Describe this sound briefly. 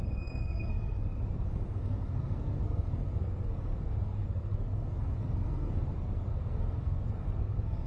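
Motorcycle engines running at low speed inside a ferry's enclosed steel vehicle deck: a loud, steady low rumble.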